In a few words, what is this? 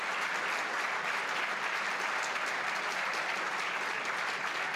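audience applause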